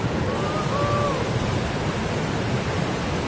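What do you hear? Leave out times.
Steady rushing noise of water, heavy and unbroken.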